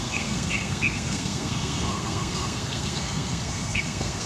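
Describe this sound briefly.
Outdoor ambience.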